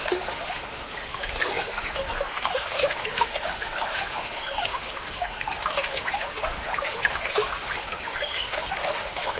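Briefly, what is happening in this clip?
A colony of white-eyes (pleci) chattering together. Many short, high chirps and twitters overlap without a break.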